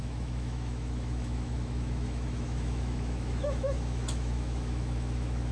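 Diesel truck engine idling steadily, a constant low hum. A single sharp click comes a little after four seconds in.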